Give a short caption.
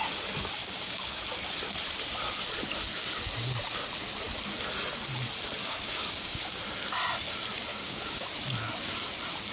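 Shallow rocky stream trickling steadily, with a few short low hums and faint clicks from a person eating.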